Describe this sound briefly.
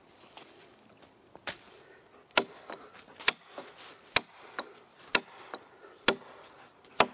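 Gransfors Bruks Mini Hatchet chopping into a six-inch log.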